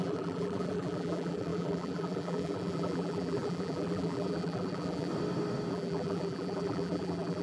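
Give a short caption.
Airbus A320 jet engines and airflow heard from inside the passenger cabin in flight: a loud, steady drone with a few constant hums in it.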